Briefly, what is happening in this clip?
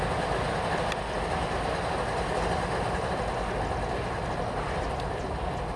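Train rolling along the track with a steady rumble and clatter of wheels on rail.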